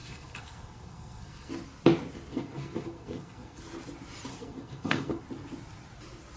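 Hard plastic and wooden marble-run pieces knocking and clicking together as a curved track piece is handled and fitted onto the blocks, with a sharp knock about two seconds in and another about five seconds in.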